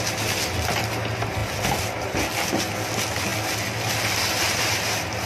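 Thin clear plastic bag rustling and crinkling as it is pulled off an appliance, with a few sharper crinkles in the first three seconds.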